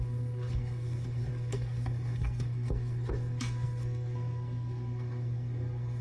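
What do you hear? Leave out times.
Meat masher breaking up ground beef in a stainless steel Instant Pot insert: irregular scraping, clicks and knocks against the pot, with a light sizzle of the meat browning on the sauté heat. A steady low hum runs underneath.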